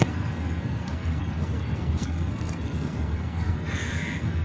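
A crow cawing, one short harsh call about four seconds in, over a steady low rumble.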